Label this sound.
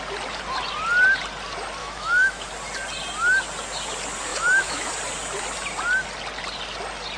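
stream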